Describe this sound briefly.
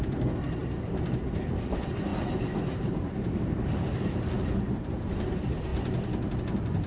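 Vintage tram No. 1074 running along the track, heard from its open-windowed driver's cab: a steady rumble and rattle of wheels on rails. A few short stretches of higher hiss come and go.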